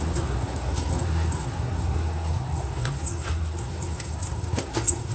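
Light metallic jingling and scattered clicks from a dog's collar tags as the dog moves about on the stairs, over a steady low hum.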